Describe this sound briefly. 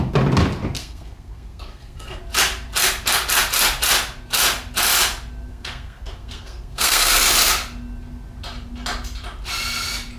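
Handheld power drill run in short trigger bursts.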